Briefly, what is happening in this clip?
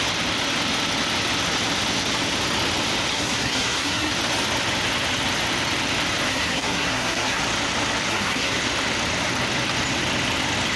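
Small farm tractor's engine running steadily as it pulls a two-bottom mouldboard plough.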